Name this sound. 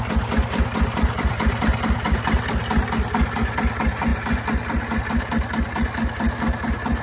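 tractor engine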